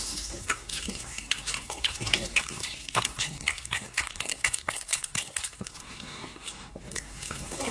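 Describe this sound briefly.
Close-miked mouth sounds of biting and gnawing on a giant unicorn gummy candy, a run of irregular wet clicks and sticky smacks as teeth and tongue work at the hard, rubbery gummy.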